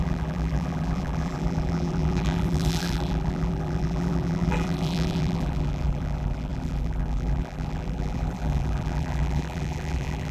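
Heavy diesel machinery working a container lift. A steady droning tone is held for about four seconds while the mobile crane raises a 20-foot container off the truck's trailer. It then gives way to a lower diesel engine rumble as the truck pulls out from under the load. There are short hisses of air about two and a half seconds in and at the end.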